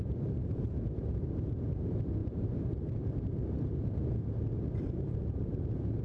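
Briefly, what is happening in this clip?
Cabin noise in an Embraer ERJ-195LR during take-off: the GE CF34-10E turbofans running at take-off thrust, a steady low noise that holds as the aircraft leaves the runway and climbs.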